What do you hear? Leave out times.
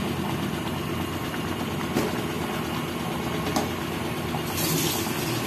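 Pork and chicken adobo in coconut milk bubbling in a pan on a gas stove: a steady low rumble.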